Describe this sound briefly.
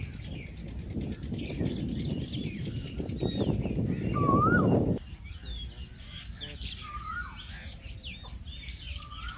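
Small birds chirping and twittering continuously.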